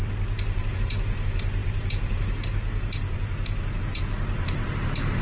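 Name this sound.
turn signal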